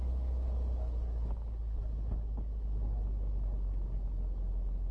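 Propeller aircraft engine and cabin noise heard from inside the aircraft as it rolls along the runway: a loud, steady low drone. The higher rushing noise drops away about one and a half seconds in.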